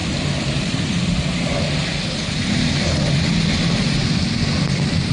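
Steady outdoor background noise with a low rumble; a faint short tick about four and a half seconds in.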